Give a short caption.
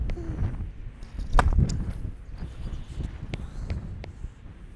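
Tennis serves: four sharp racket-on-ball strikes.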